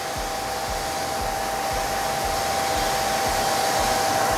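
Steady rushing noise of workshop machinery running, like a fan or pump, with a steady high whine through it.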